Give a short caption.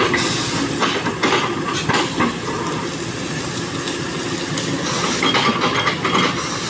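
SANY 215C excavator running under load while its bucket chops into a felled oil palm trunk, with frequent irregular knocks and cracks of wood breaking over the steady machine noise.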